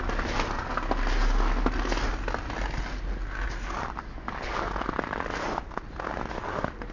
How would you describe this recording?
village Weyer, Villmar, walking around the church on frozen ground, -12°, (Sony PCM D50, Primo EM172)